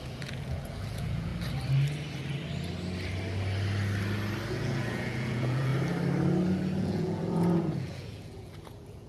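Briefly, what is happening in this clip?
A motor vehicle's engine running close by.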